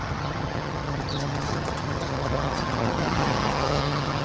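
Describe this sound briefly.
Steady outdoor background noise.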